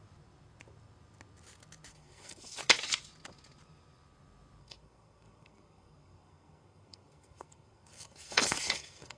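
Handling noise: two short rustles about five and a half seconds apart, with a few faint clicks in between.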